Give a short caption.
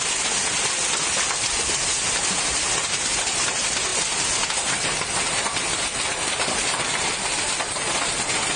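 Heavy rain mixed with hail falling steadily on open ground, an even, dense hiss.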